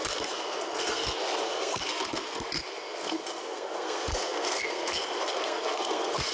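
Badminton rally: irregular sharp racket smacks on the shuttlecock mixed with thudding and squeaking footwork on the court, over a steady hum of arena crowd noise.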